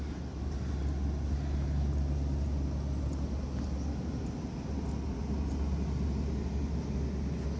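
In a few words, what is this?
car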